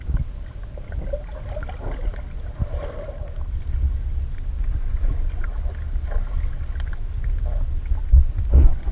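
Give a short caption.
Muffled underwater ambience heard through an underwater camera housing: a steady low rumble of moving water with scattered knocks and clicks.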